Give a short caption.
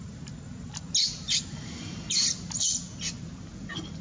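Baby macaque giving short, high-pitched squeals and squeaks in repeated clusters while being pulled and handled by older monkeys, over a steady low hum.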